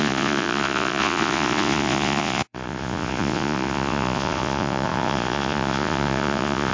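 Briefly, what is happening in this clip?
Off-road 4x4 engines revving hard under load while driving through deep mud, the pitch rising and falling with the throttle.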